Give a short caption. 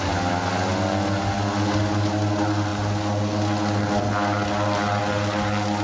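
Twin-engine turboprop plane's engines and propellers running at high power, a loud steady drone with a low propeller hum.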